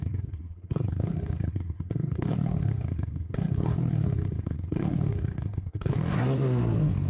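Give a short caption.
Honda MSX125 (Grom) single-cylinder four-stroke engine revved in place through a TYGA full stainless race exhaust with carbon can.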